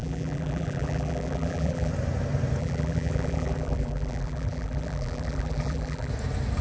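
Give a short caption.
Car engines running as vehicles move slowly past.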